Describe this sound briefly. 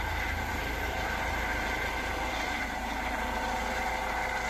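Medical helicopter lifting off and climbing away: loud, steady turbine whine over rotor noise.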